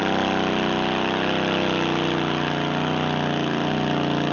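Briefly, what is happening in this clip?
A stock 25 hp garden tractor engine running.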